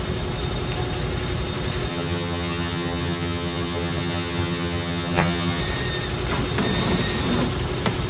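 Steady workshop background noise, with a few sharp clicks and knocks of tools on the car's underbody while the lower engine cover's 10 mm bolts are worked loose. About six seconds in, a small motor whines briefly twice.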